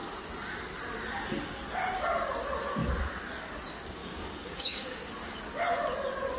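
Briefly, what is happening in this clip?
Insects chirping in a garden.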